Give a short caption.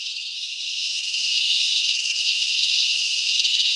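Steady, high-pitched insect chorus.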